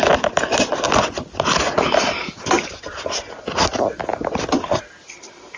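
Handling noise: a quick run of clicks, knocks and crackly rustles as the phone and things on the craft table are moved, stopping about four and a half seconds in.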